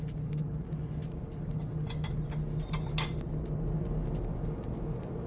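A ceramic plate clinking against other dishes as it is taken out, a few sharp clinks between about two and three seconds in, over a steady low hum.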